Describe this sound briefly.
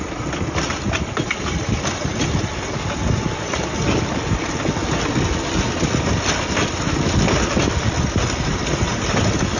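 Rail bike's steel wheels rolling along the railway track.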